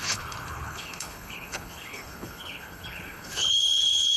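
Propane-fired Burgess insect fogger being lit: a single click about a second in, then about three and a half seconds in the burner catches and a loud, steady, high-pitched whistle starts.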